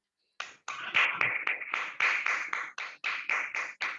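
Hands clapping in a round of applause, heard through a video call, about four or five claps a second, starting about half a second in.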